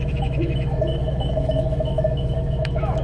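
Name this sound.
sheep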